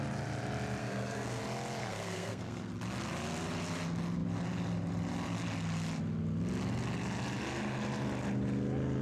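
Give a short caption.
Big mud-truck engines running hard and revving up and down several times as the trucks churn through a mud pit, over a steady wash of tyre and mud noise.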